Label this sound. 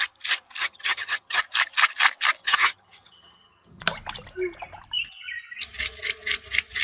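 scraping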